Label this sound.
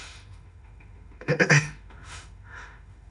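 human breathing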